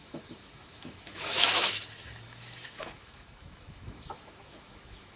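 Light knocks and rustling of hands working in a plywood drawer, with one loud rushing hiss of under a second about one and a half seconds in.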